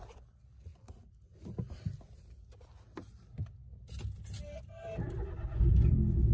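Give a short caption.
Keys jangling and small clicks.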